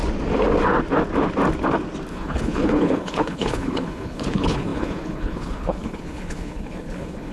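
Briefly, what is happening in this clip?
Mountain bike riding over a rough trail: tyres rolling over stones and the bike rattling, with frequent small knocks and louder rough stretches.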